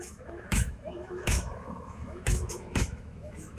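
Hammer blows on a Mahindra Bolero pickup's steel leaf spring laid on a steel anvil post: about five sharp metallic strikes at uneven intervals, each with a brief ring.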